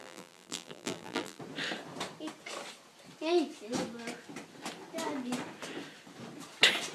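A toddler's quiet babbling and small vocal sounds, with two sharp knocks close together near the end.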